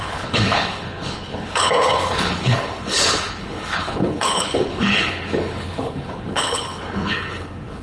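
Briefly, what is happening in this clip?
Irregular metallic clanks and knocks from a barbell, bumper plates and a steel rack: plates being loaded onto the bar's sleeves and the bar knocking on the rack during push-press sets.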